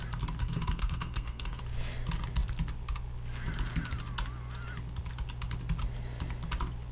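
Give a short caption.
Computer keyboard typing: a fast, irregular run of faint key clicks as a long command line is typed, over a low steady hum.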